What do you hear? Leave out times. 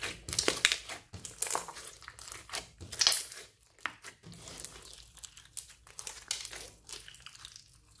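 Hands kneading and squeezing a large mass of clear slime mixed with foam beads and glitter.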